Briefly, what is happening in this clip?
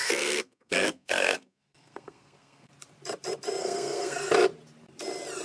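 Cordless drill driving wood screws in a dozen short bursts, its motor whine rising as it spins up and stopping as each screw seats.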